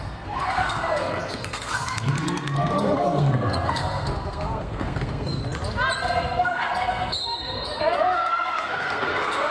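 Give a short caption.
A basketball being dribbled and bouncing on a wooden court during play, with players and spectators calling out, all echoing in a large sports hall.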